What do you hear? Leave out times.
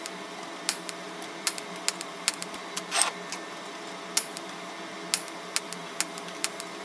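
Angle grinder with a cut-off disc cutting through steel tube in two passes.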